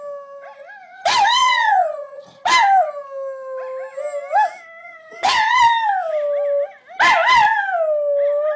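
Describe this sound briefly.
A Coton de Tulear barking and howling: runs of quick high barks mixed with drawn-out yowls that slide down in pitch.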